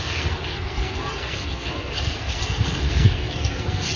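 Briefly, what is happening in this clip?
Outdoor ambience of small birds chirping in short, scattered calls over a low, steady rumble.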